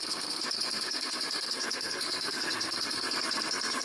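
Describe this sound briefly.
CNC milling machine drilling a stud hole in an air-cooled VW engine case to fit a case saver insert. The spindle and drill make a steady cutting noise with a fast, even pulsing.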